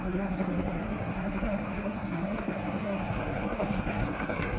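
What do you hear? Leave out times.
A vehicle engine idling steadily, with a constant low hum, and a couple of brief knocks.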